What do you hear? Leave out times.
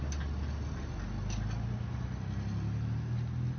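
Low, steady rumble of a motor vehicle running close by, with a handful of sharp clicks scattered through it.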